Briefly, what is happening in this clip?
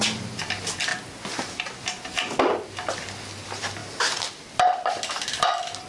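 Hand ratchet on a long extension clicking in quick runs as bolts are loosened and backed out of an LS 5.3 engine block, with scattered metallic clinks of tools and loose bolts.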